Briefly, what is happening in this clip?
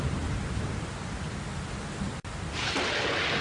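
A steady low rumble like a storm.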